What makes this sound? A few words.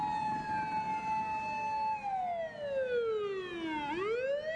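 siren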